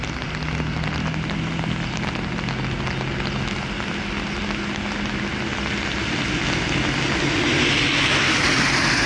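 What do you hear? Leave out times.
Cars passing on a wet road, their tyres hissing on the wet asphalt.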